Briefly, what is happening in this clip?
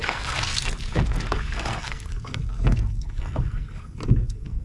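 Small clicks and knocks of tackle being handled on a fishing kayak over a steady low rumble of water and wind.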